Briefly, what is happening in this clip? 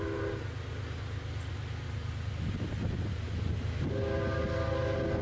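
Norfolk Southern diesel freight locomotives approach and pass with the air horn sounding the grade-crossing signal: long, long, short, long, with a brief extra toot before the last long blast. A deep engine rumble grows louder as the locomotives close in.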